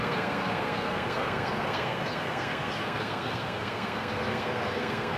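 A Boeing 737-800's CFM56-7 jet engines running at idle as it taxis, a steady hiss and rumble that eases off slightly. A small bird chirps repeatedly in short high notes over it.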